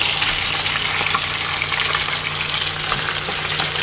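Fish frying in butter in a pan: a steady sizzle with small crackles and spits throughout.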